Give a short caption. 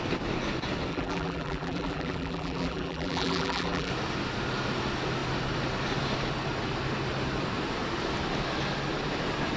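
A motorcycle riding at steady cruising speed: a loud rush of wind noise on the microphone over the engine's low, steady hum.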